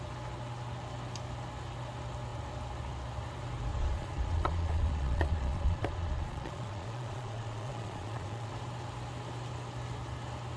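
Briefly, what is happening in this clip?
Ground pork simmering in liquid in a ceramic-coated frying pan on an induction cooktop, over a steady low hum.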